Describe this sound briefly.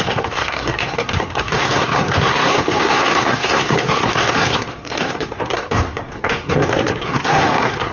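A plastic bag of tortilla chips crinkling and crackling as it is handled, its top twisted and clipped shut. The crinkling comes in long stretches with short pauses.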